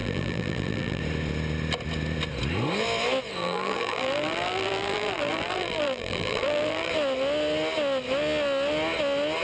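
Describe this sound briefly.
Formula SAE race car engine heard from on board.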